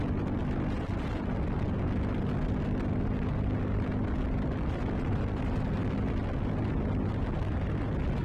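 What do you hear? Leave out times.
Motorcycle engine running steadily at cruising speed, with heavy wind noise on the microphone.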